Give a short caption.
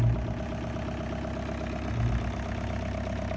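Freshly rebuilt Perkins Prima M-60 four-cylinder marine diesel running.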